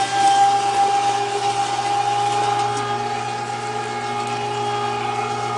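Carnivore 1 hp electric meat grinder running with a steady hum and whine, grinding partly frozen chunks of pork shoulder.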